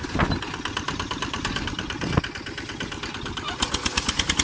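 Small farm tractor engine running under load while pulling a disc plough through soil, a steady rapid pulsing, with two sharp knocks about half a second and two and a half seconds in. The pulses turn crisper near the end.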